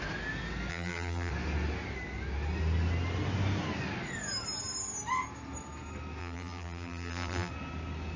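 Side-loading garbage truck's diesel engine running as it pulls away up the street, with a whine that rises and falls in pitch. A short high squeal comes about halfway through.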